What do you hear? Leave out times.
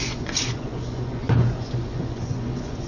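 Brusho watercolour crystals shaken from their small plastic pot.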